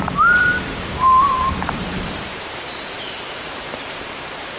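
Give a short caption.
Human whistling: a three-note phrase of two short rising notes.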